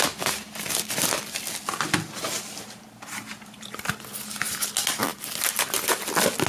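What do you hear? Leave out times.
Plastic shrink wrap being slit with a knife and peeled off a CD digipak, crinkling and tearing in irregular crackles.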